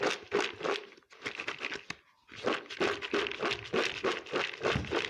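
Dry gabgab (coral tree) wood chips rustling and crunching as they are stirred by hand in a bowl with raw humra, in an even rhythm of about three strokes a second. It goes quieter for about a second, about a second in.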